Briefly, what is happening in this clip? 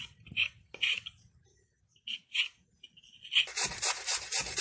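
Raw potato being peeled with a hand vegetable peeler.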